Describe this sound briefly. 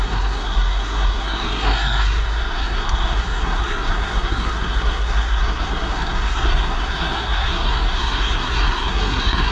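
Go-kart engine running under load, its pitch falling and rising as the kart slows for corners and accelerates out of them, over a heavy low rumble of wind and vibration on a helmet-mounted camera.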